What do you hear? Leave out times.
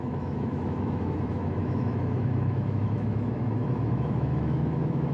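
Mercedes-Benz Citaro city bus's diesel engine and drivetrain heard from inside the passenger cabin, a low drone that swells as the bus pulls away and eases off later, with light rattles from the cabin fittings.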